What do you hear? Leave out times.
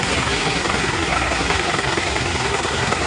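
New Holland 90 hp 4x4 tractor's four-cylinder diesel engine idling steadily.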